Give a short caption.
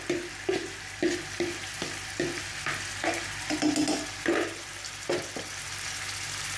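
Marinated chicken pieces going into hot oil in a non-stick frying pan.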